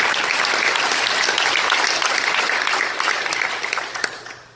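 Audience applauding, many hands clapping together, thinning out and dying away about four seconds in.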